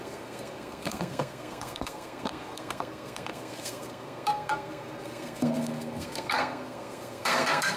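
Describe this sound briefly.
Irregular metallic clanks, taps and clinks, some briefly ringing, from the sheet-metal blower housing and squirrel-cage wheel of a Goodman air handler being handled while a replacement blower motor is fitted.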